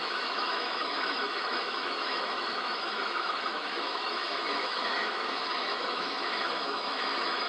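Handheld gas torch flame hissing steadily as it heats a copper refrigerant-line joint for brazing.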